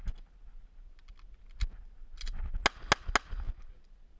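A run of short, sharp clicks and knocks, with a cluster of louder ones about two and a half seconds in, over a low steady rumble.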